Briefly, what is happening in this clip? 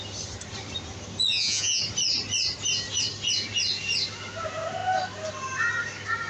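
A songbird chirping.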